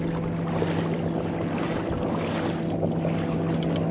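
Steady drone of a motorboat engine running on the lake, an unchanging hum with a few held tones, mixed with wind on the microphone.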